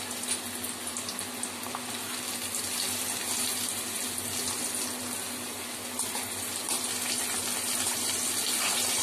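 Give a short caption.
Marinated fish pieces frying in hot oil in a steel kadai over a medium flame. The oil sizzles with a steady hiss and scattered crackles and pops.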